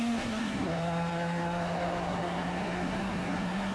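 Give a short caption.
Matra Jet 6's Renault Gordini 1296 cc four-cylinder engine at racing speed, heard from inside the cockpit.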